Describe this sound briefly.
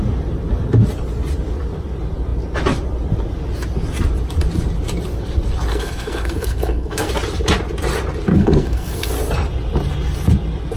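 Desk-top handling of paper sheets and a book: scattered short rustles and knocks.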